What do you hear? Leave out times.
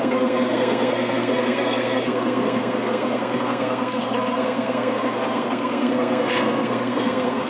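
Metal lathe running with a 3D-printed plastic pulley spinning in its chuck: a steady motor and drive hum with a few faint clicks.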